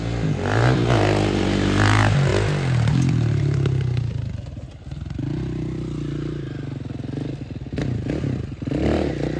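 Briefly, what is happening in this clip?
KTM 450 sport quad's single-cylinder four-stroke engine revving up and down as it is ridden hard, its pitch climbing and dropping as it accelerates and slows and as it comes closer and moves away.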